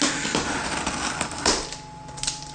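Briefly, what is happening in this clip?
Box cutter slicing through packing tape on a cardboard box: a scraping, tearing slit with a few sharp taps and crackles of the cardboard.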